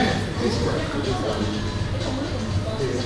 Conversation around the entrance hall of the Cinema Pathé Buitenhof and Café Des Deux Villes.
Recorded as part of The Hague Sound City for State-X/Newforms 2010.